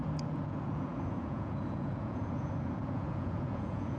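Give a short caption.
Steady hum of road traffic.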